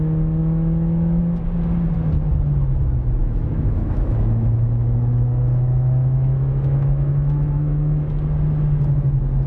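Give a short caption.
Honda Civic EM2's D17A 1.7-litre VTEC four-cylinder engine heard from inside the cabin while cruising, over steady road noise. Its drone climbs slowly in pitch and eases back several times as the car speeds up and slows.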